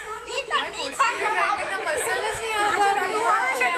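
Chatter of several young women talking over one another, loud and close.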